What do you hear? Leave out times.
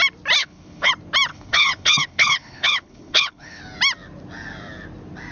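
Common gulls calling at close range.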